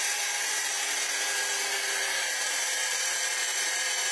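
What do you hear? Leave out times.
Electric drill spinning an abrasive cutting disc through a hardened steel sickle blade: a steady, loud, high-pitched grinding hiss over the motor's whine.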